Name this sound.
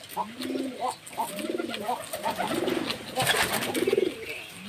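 pigeon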